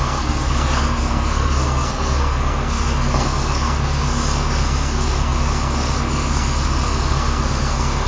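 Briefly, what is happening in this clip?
Aerosol spray can hissing on and off as primer is sprayed onto a bus's replaced rear panel, over a steady low hum that is the loudest sound throughout.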